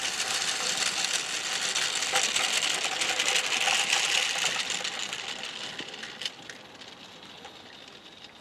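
A 16mm-scale live-steam narrow-gauge locomotive and its wagons running past on garden-railway track, with steam hissing and wheels clattering on the rails. The sound builds, then fades as the train moves away, and cuts off abruptly near the end.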